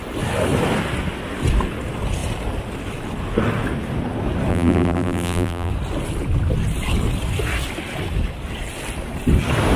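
Small sea waves breaking and washing up a gravelly shore, surging in and drawing back several times, with the loudest wash near the end.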